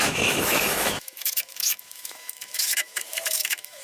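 Light, scattered metallic clicks and rattles from handling a cordless drill and the aluminium frame's fittings.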